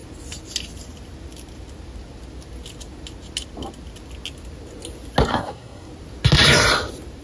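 Small plastic toy pieces handled and set down on a desk: faint scattered clicks and taps, a sharper click about five and a half seconds in, and a short rustling scrape about six and a half seconds in.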